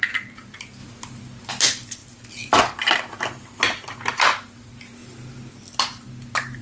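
Scattered light clicks and crinkles, about eight in all, from handling small plastic bags of diamond-painting drills, over a faint steady low hum.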